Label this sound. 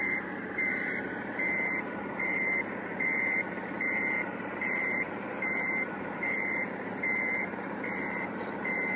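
reversing alarm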